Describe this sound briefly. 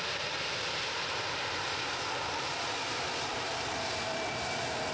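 Pratt & Whitney PW4158 turbofans of an Airbus A300F4-600 freighter at takeoff power during the takeoff roll, a loud steady jet roar.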